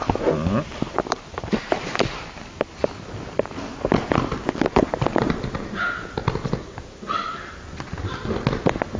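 A puppy scrabbling and playing on a leather couch: irregular taps, scuffs and knocks from its paws and body on the leather, with two short squeaks near the middle.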